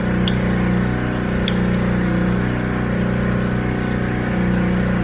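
A steady low hum, like a running motor or engine, holding level throughout, with two faint clicks about half a second and one and a half seconds in.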